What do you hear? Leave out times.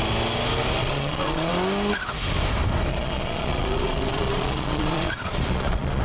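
Turbocharged car engine accelerating hard through the gears.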